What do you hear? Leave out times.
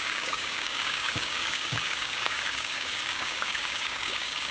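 A whole snakehead fish deep-frying in a wok of hot oil: a steady loud sizzle and bubbling.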